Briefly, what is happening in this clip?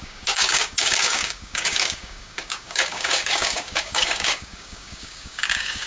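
Metal spoon scraping and clicking against the sides and bottom of an aluminium foil tray as a mixture is stirred and worked, in quick irregular strokes.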